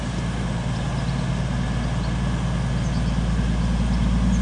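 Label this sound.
diesel train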